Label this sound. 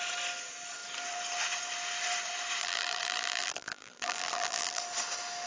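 pressure washer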